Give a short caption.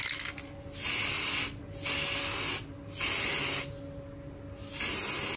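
Aerosol spray paint can hissing as it coats a tattoo machine frame white: a few longer sprays.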